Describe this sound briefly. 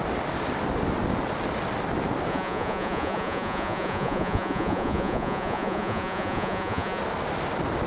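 Steady rush of airflow over an onboard camera's microphone on an aircraft in flight, an even, loud noise with no clear engine note.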